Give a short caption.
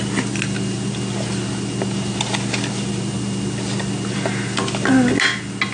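Scattered light clicks and taps of small objects being handled close to the microphone.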